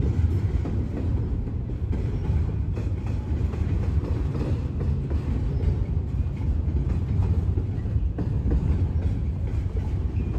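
Double-stack intermodal container cars of a freight train rolling past: a steady, heavy rumble of wheels on rail with irregular clicking as the wheels cross the rail joints.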